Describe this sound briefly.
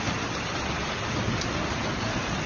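Heavy rain pouring steadily onto a flooded street, a dense even hiss.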